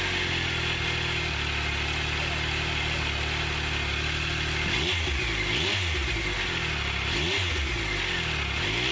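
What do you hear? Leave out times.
2015 Triumph Trophy 1215 SE's inline three-cylinder engine running on its stock exhaust just after a cold start.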